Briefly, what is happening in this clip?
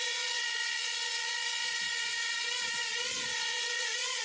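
Coaxial multicopter's motors and contra-rotating propellers whirring in flight.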